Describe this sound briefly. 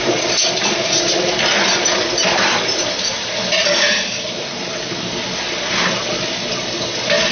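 Tap water running into a stainless steel kitchen sink, with sharp knocks and clatter of dishes and utensils against the steel while the sink is cleaned.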